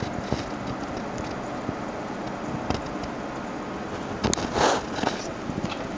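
Small electric motor running from a six-step inverter, giving a steady mechanical drone with a few light clicks. About four and a half seconds in, a brief louder scraping rustle.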